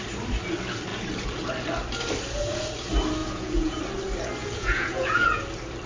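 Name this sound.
pouring water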